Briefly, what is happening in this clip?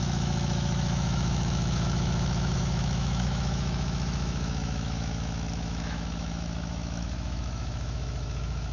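Satoh Elk compact tractor's engine running steadily as the tractor is driven slowly around a gravel yard.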